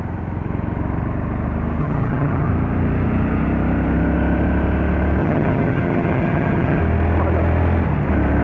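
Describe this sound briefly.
Motorcycle engine under way, its pitch climbing steadily as the bike accelerates.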